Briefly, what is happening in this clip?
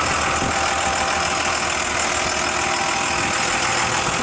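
A 1999 Dodge Ram 2500 pickup's engine idling steadily under a broad steady hiss.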